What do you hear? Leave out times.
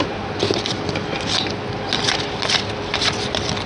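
Donruss Soccer 2015 trading cards being flipped through by hand, one card slid off the stack after another: irregular light clicks and snaps of card stock against card stock.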